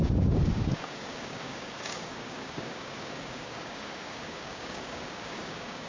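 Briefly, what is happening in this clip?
Outdoor ambience.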